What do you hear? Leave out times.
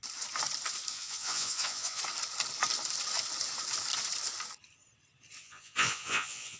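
Dry leaves, twigs and brush crackling and rustling in long stretches, with a couple of sharp knocks in between.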